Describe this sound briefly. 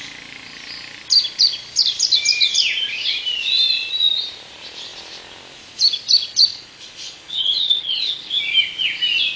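Caged songbird singing in short bursts of quick, high chirping notes that sweep up and down, with pauses between phrases.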